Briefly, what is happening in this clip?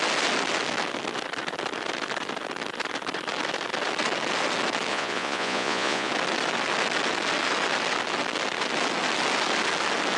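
Freefall wind rushing over the camera microphone in a tandem skydive.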